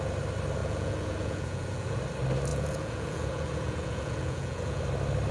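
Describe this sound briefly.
Massey Ferguson 375 tractor's diesel engine running steadily under heavy load as it pulls an overloaded sugarcane trolley.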